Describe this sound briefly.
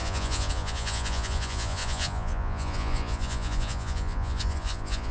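Gloved fingers scratching and rubbing dirt off a small dug-up object, a dense run of quick scratches and clicks.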